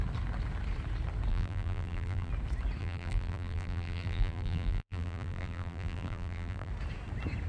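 Rain pattering on a lake surface, with a low rumble underneath and high calls of great crested grebe chicks begging for food. The sound cuts out for an instant about four and a half seconds in.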